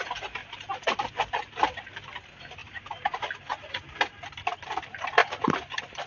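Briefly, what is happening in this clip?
Caged chickens and pigeons pecking feed from plastic feeder cups: quick, irregular tapping and clicking, with a few soft clucks.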